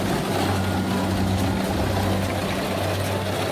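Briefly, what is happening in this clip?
Kubota rice combine harvester running steadily as it cuts standing rice: a constant low engine drone with the clatter of its cutting and threshing machinery over it.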